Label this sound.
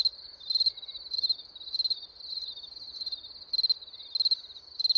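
cricket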